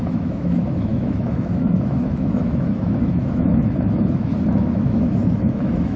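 A steady low rumble with a rough, noisy texture and no clear tune.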